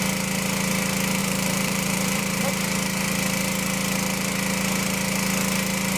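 Single-cylinder four-stroke Briggs and Stratton riding-lawnmower engine running steadily at wide open throttle, heavily loaded by a water brake dynamometer so that its speed is pulled down.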